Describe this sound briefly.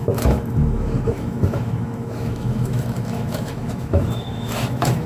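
Rustling of cloth and cardboard in a rabbit's nest box, with a few sharp knocks.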